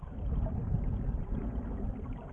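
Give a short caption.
Muffled underwater sound through an action camera's waterproof housing while snorkelling.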